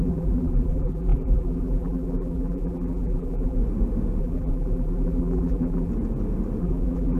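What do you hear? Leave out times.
Steady low rumble of a car's road and engine noise, heard from inside the cabin while driving at an even pace.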